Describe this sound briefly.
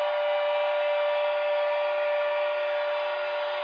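Onboard Paragon 4 DCC sound of an HO scale PRR S-2 steam turbine locomotive model, played through its small speaker: two long chime whistle blasts, the first dropping slightly in pitch as it ends, over a steady rushing running sound.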